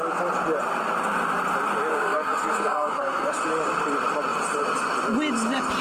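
Two men talking, their voices muffled and half buried under a steady noise of highway traffic, picked up by a camera resting on a police cruiser's roof.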